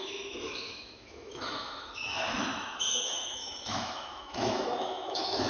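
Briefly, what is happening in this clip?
Basketball bouncing and sneakers squeaking on a wooden gym court during play, in irregular hits and squeals, each ringing out in the echo of a large hall.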